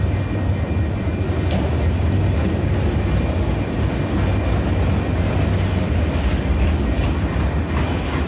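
Autorack freight cars rolling past at close range: a steady low rumble of steel wheels on the rails, with occasional sharp clicks and clanks.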